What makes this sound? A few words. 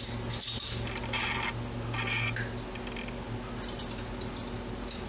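spoon and bowl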